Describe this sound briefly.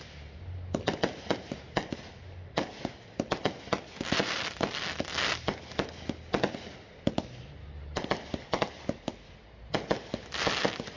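Fireworks going off in quick succession: a steady run of sharp cracks and pops.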